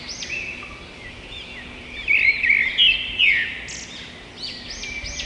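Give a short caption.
Songbirds singing.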